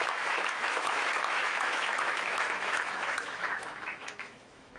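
A congregation applauding after a call of "Hallelujah", dying away about four seconds in.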